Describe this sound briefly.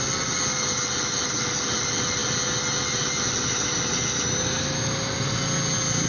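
Electric angle grinder running at speed with an abrasive disc, grinding the welded joint of a stainless steel pipe elbow.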